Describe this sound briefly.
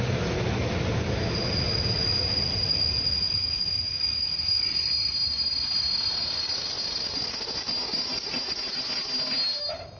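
Freight train hauled by a Škoda class 182 electric locomotive approaching and passing while braking: wheels rumbling on the rails under a high, steady squeal, growing louder as the train draws near.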